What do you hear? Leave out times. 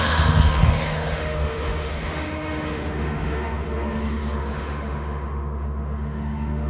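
Magnum .90 four-stroke glow engine of a Great Planes Little Toni RC airplane running steadily in flight.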